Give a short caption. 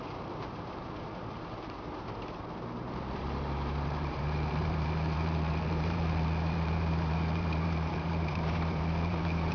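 Truck engine running steadily at road speed, with wind and road noise rushing past.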